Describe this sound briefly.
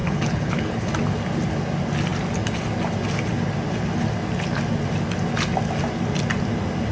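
A spatula stirring and folding a thick, wet mixture of cream cheese, spinach and ground sausage in a glass bowl: continuous squishing with scattered light clicks and scrapes, over a steady low hum.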